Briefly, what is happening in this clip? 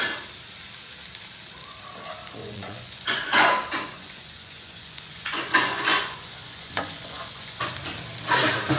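Paneer pieces sizzling steadily in hot oil in a nonstick frying pan. A metal spoon turns them.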